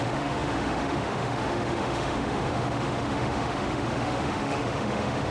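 A wheel spin-test machine runs steadily, turning a 2006 Harley-Davidson Fat Boy wheel to check it for runout. It gives an even mechanical drone with a low hum and a few faint light clicks.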